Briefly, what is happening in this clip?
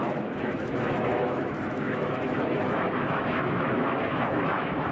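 Yakovlev Yak-130 jet trainer's twin turbofan engines, heard as continuous, loud jet noise from the aircraft flying aerobatic manoeuvres, swelling and easing slightly as it turns.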